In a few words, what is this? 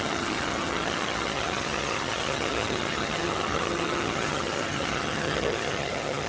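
air mover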